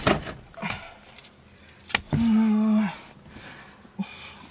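Light clicks and rattles from someone handling things in a car's driver's seat. A steady low hum lasts under a second a little past the middle.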